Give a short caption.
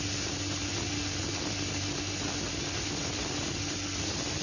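Maize crushing machine running steadily under load, crushing dried maize kernels into chicken feed: a constant mechanical hum under a dense grinding noise.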